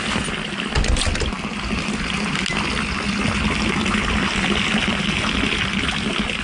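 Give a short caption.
Steady sound of running, trickling water, with a few sharp clicks now and then from a baitcasting reel being handled.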